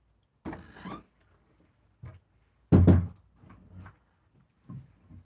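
A few knocks and bumps, like a cupboard or door being handled, with the loudest thump about two and a half seconds in.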